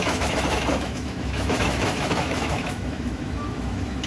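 Gas burner under a steel pork-rind frying kettle running with a steady low rumble. In the first half, bursts of crackling rustle as puffed pork rinds are handled in a metal tub.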